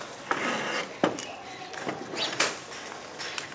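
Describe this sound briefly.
A brief scrape and a scatter of sharp knocks and clinks as a plastic chair is pulled into place and a teacup is handled and set down.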